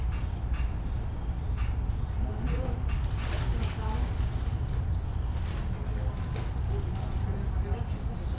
room window, Gojo Guest House Annex, Kyoto - quiet evening
wooden walls atmosphere, italian neighbors, bicyclist outside, night crickets, passers by